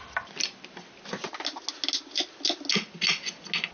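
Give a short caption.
Chef's knife and raw potato sticks on a wooden cutting board.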